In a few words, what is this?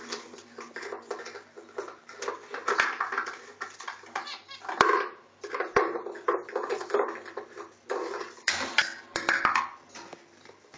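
lovebird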